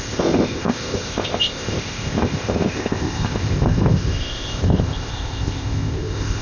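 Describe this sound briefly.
Vehicle engine and road rumble inside a moving vehicle's cabin in dense traffic.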